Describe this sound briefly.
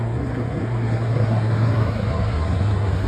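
Polaris side-by-side utility vehicle's engine running as it drives slowly past.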